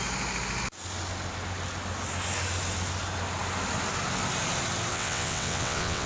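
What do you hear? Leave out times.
Diesel engine of a Sakai TS150 pneumatic-tyre road roller running steadily close by as it compacts fresh asphalt.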